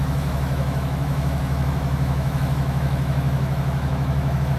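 Class 156 Sprinter diesel multiple unit heard from inside the passenger saloon while moving: its underfloor diesel engine drones steadily, with the running noise of the train over the rails.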